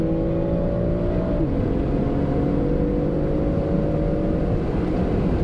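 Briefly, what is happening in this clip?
Sports car engine at full throttle, pulling hard through two upshifts.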